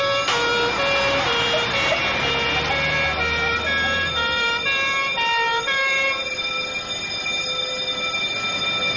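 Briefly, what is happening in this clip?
Two-tone emergency-vehicle siren sounding a steady hi-lo alternation over a running vehicle engine.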